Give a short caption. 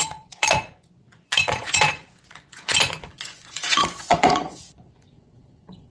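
Glassware knocked and set down on a tabletop in a quick cluster of sharp clinks. Later, milk is poured into the glasses in two short splashing spells.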